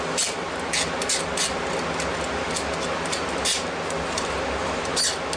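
Sharp razor knife scraping burrs off the edges of a Kydex pouch in short, irregular strokes, over the steady noise of shop fans.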